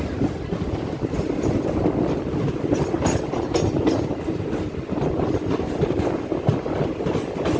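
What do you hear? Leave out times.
DEMU (diesel-electric multiple unit) passenger train running along the line, its wheels clacking over the rail joints, heard from an open coach window. Faint, brief wheel squeals come a couple of times.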